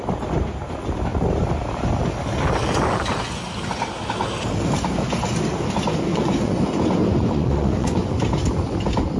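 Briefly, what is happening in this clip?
London Underground Piccadilly line 1973-stock train running past close by, its wheels clattering over the rail joints in quick groups of clicks over a steady rumble.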